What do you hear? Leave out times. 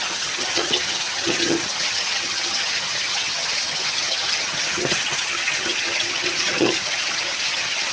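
Steady rain falling, a constant hiss.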